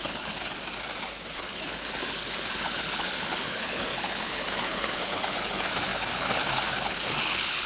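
Pulling tractor's very high-revving six-cylinder Perkins diesel engine at full power under load, a steady howl that sounds like an aircraft turbine. It builds slightly, then dies away near the end.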